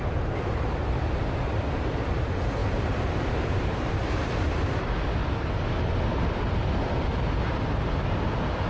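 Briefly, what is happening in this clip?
Wind buffeting the microphone with a low rumble, over the steady wash of surf breaking on a beach.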